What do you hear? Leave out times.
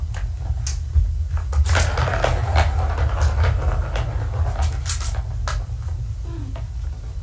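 Kittens batting the ball around a Catit plastic ball-track toy: irregular clicks and rattles as the ball runs and knocks in the track, in clusters with quieter gaps, over a steady low hum.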